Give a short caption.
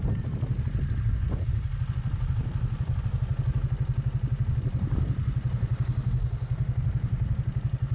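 Honda TMX 155's single-cylinder four-stroke engine running steadily under way at road speed, under a heavy, steady low rumble.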